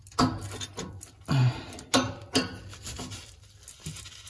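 Rubber exhaust hanger being levered off its steel hanger rod with large Knipex pliers: rubbing and knocking of rubber, pliers and metal in several short bursts.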